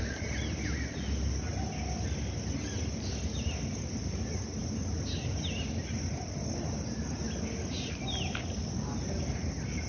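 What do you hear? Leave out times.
Forest ambience: a steady high-pitched insect drone, with short bird calls and chirps scattered throughout, many of them quick falling notes.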